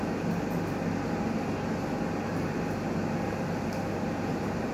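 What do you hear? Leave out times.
Newmed Kronos S benchtop steam autoclave running a sterilisation cycle: a steady mechanical hum with a few constant low and middle tones that do not change.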